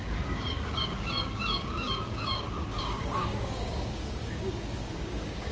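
Gull calling: a quick series of about seven sharp, honking calls lasting about two and a half seconds, over a steady low rumble of town background.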